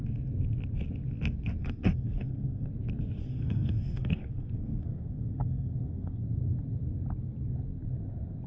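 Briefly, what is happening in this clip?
Muffled underwater sound picked up by the camera's microphone beneath the surface: a steady low rumble of moving water, with scattered clicks and several bursts of higher hissing and bubbling.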